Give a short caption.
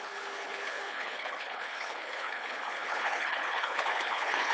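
Model Class 350 electric multiple unit train running on its track: the motor's whir and the wheels rolling on the rails, growing steadily louder as the train draws near.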